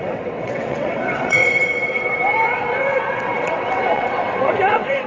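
One strike of the fight bell about a second in, ringing on and fading over the next second or two: the signal that the round has begun. Crowd voices and shouts go on around it.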